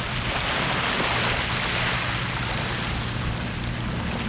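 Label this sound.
waves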